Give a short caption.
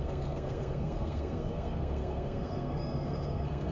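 2016 Gillig BRT bus with a Cummins Westport compressed-natural-gas engine and Allison B400R automatic transmission, heard from inside the cabin running steadily at freeway speed, with engine hum and road rumble.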